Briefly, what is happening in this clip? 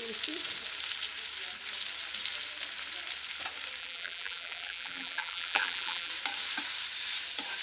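Chopped onion, tomato and capsicum sizzling in hot oil in a non-stick kadai while a steel spoon stirs them, scraping and tapping against the pan.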